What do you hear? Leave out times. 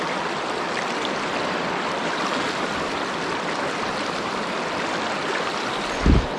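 Fast river current running over riffles and rocks, a steady rushing hiss of water.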